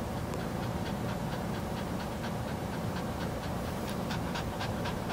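Toy poodle in labour panting rapidly and faintly, about four breaths a second, growing stronger near the end: the ragged breathing of a dog in labour.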